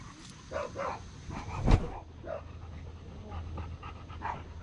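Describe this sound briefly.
Large black retriever panting rapidly with its mouth open.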